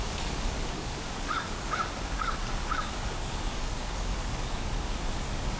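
An animal calling four times in quick succession, short calls about half a second apart, over a faint steady background noise.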